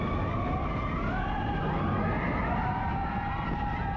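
Several roller-coaster riders screaming together in long, wavering cries at different pitches, over the steady low rumble of the coaster train running on its track.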